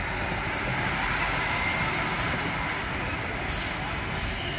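Diesel railcar of the 3000/3100 class passing close by at low speed, with a steady mix of engine and wheel-on-rail noise. A short high hiss comes about three-quarters of the way through.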